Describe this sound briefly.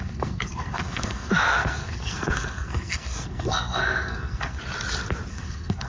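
Footsteps on bare rock and loose stones of a steep trail: irregular scuffs and sharp clicks of shoes on stone, with hard breathing from the climb.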